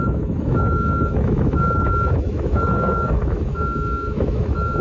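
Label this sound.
boom lift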